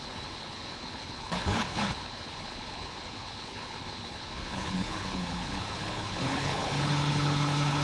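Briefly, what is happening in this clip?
Toyota GT86's flat-four boxer engine, fitted with an unequal-length header and one catalyst removed, running under load on a hub dyno. The revs climb and hold steady several times.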